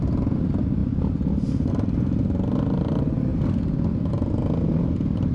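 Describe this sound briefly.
Several gas dirt bikes running close by at low speed, their engines idling and revving lightly up and down as they creep along in a jam. A few sharp clicks or clatters are heard over them.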